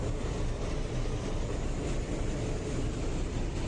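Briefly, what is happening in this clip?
Corn harvester running steadily while it cuts standing corn, heard from inside its cab as a loud, even machine noise.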